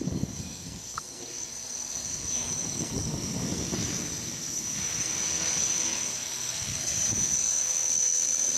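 Electric 450-size RC helicopter (Exi 450, a Trex 450 clone) in flight: a steady high-pitched whine from its motor and drive, rising slightly in pitch in the second half, over a low rushing noise that swells and fades.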